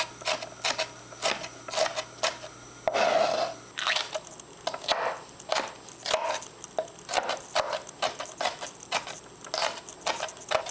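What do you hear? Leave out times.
Chef's knife chopping vegetables on a plastic cutting board.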